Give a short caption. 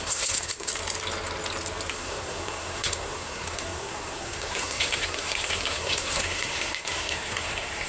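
Beef shami kababs shallow-frying in hot oil in a nonstick pan.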